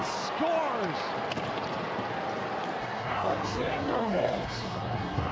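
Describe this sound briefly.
Ice hockey arena crowd noise just after a goal, with many scattered voices calling and shouting over a steady crowd din and the occasional brief scrape from the ice.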